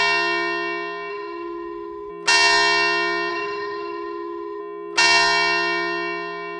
Rue du Ctr de l'Église, Lederzeele, France - Lederzeele - carillon automatisé et volée
Lederzeele - carillon automatisé et volée
12h
Hauts-de-France, France métropolitaine, France, 30 June 2020, 12:00